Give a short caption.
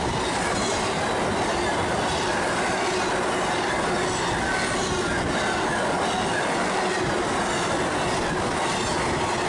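Double-stack container cars of a BNSF intermodal freight train passing at speed close by: a steady, loud wheel-on-rail noise with faint scattered clicks from the wheels and trucks.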